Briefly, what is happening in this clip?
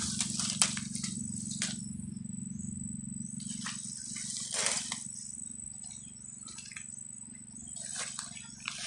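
Rustling and crunching of grass and dry leaves in irregular swishes, as someone moves or brushes through them.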